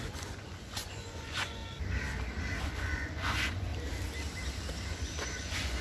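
Outdoor background with a steady low rumble and faint bird calls, probably from the crows that are common around such rooftops. There are two sharp taps near the end.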